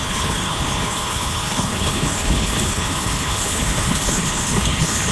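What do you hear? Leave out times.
The small electric drive motor and gearbox of an RC crawler run with a steady buzzing whine as it drives through shallow water towing a trailer.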